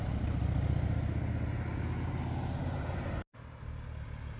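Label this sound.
road traffic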